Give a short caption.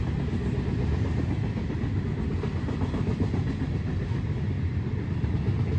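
Freight train of covered hopper cars rolling past, its wheels rumbling steadily on the rails.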